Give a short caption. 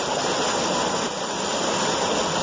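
Small waterfall pouring over boulders into a rock pool: a steady rush of falling water.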